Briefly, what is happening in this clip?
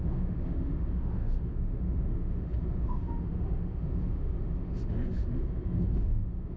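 Steady low road and engine rumble inside a moving car's cabin.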